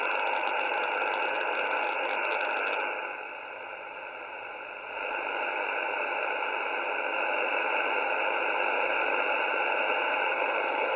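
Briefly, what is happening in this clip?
Icom IC-R75 shortwave receiver in upper-sideband mode giving a steady, narrow-band static hiss on an HF aviation channel between transmissions.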